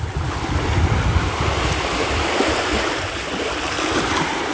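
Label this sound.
sea waves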